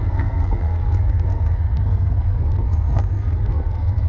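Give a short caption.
Wind rushing over a bicycle-mounted camera's microphone on a fast road descent, with a steady low rumble from the tyres on the asphalt.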